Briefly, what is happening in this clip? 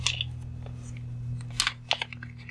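Small clear plastic parts bag being handled and crinkled by gloved hands, with scattered short crinkles and light clicks.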